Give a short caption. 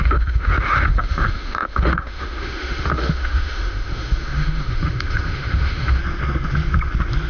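Wind buffeting a wakeboarder's action camera and water rushing under the board while he is towed at speed behind a motorboat, with the towboat's engine a faint steady hum.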